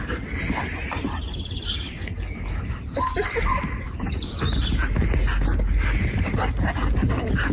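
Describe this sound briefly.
Two dogs play-fighting.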